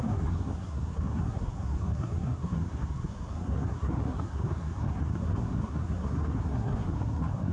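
Wind buffeting the microphone over the rush of churning water from a fast-moving river passenger launch's wake, with a steady low rumble underneath.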